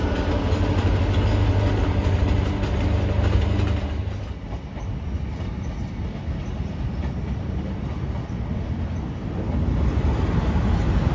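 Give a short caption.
GB Railfreight class 66 diesel locomotive hauling freight wagons past, its two-stroke engine giving a steady low drone over the rolling of the wheels.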